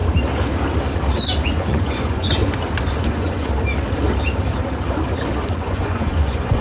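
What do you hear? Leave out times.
Birds calling with short, scattered high chirps over a steady low rumble.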